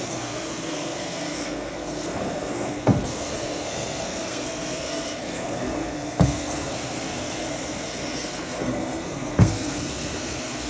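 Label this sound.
carpet extractor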